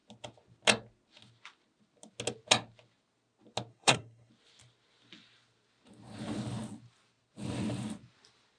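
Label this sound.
magnetic balls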